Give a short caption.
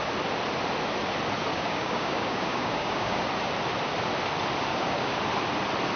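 Rocky mountain stream rushing over boulders in white-water rapids.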